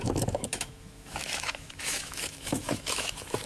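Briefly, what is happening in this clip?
Hands handling packaging: a cardboard box and a plastic mailer bag rustling and crinkling, with scattered taps and clicks.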